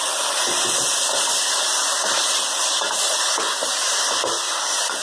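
Raw pork pieces sizzling in hot oil with fried shallot and garlic in a stainless steel pot as they are stirred with a wooden spatula: a steady hiss with a few sharp knocks of the spatula against the pot.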